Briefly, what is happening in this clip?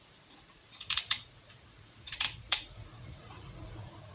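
Scattered light clicks and taps of a thin wooden model building wall being handled and turned in the hands.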